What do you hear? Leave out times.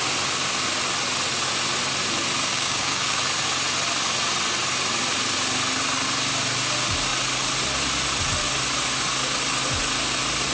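A vacuum cleaner runs with a steady loud hiss, drawing air through a small Lego vacuum engine to drive its piston and flywheel.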